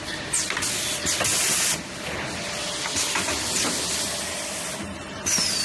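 Semi-automatic roll-packing machine at work: pneumatic cylinders release a loud burst of air hiss about a second in, and another starts about five seconds in with a short falling squeak, amid clicks, plastic bag rustling and steady factory machinery noise.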